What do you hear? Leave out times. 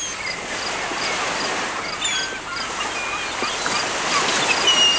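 Birds chirping and twittering over a steady wash of water like surf, which swells and drops away several times.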